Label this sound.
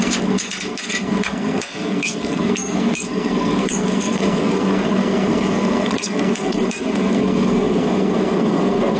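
spatula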